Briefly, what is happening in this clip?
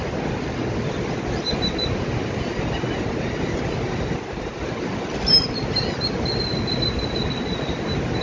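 Steady surf breaking on a beach, mixed with wind, while gulls call overhead: a few scattered calls.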